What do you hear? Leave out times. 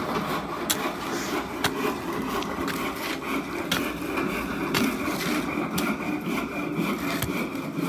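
Hand-tool work on a building site: continuous rasping and scraping, with many sharp knocks and taps throughout.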